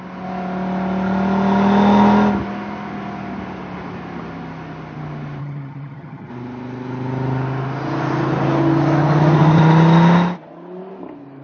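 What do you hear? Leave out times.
Audi RS3 Sportback's turbocharged 2.5-litre five-cylinder engine and RS sports exhaust under hard acceleration.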